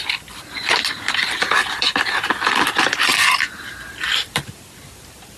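Rustling, scraping and tearing of cosmetic packaging being opened by hand, in irregular strokes, with a couple of short clicks near four and a half seconds in.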